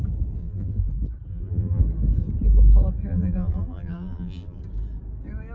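Low rumble of a car rolling slowly over uneven ground, heard from inside the cabin, with a louder low bump about two and a half seconds in.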